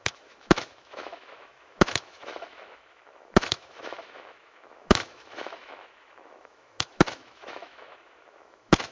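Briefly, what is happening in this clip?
Star Party 25-shot, 30 mm consumer fireworks cake firing.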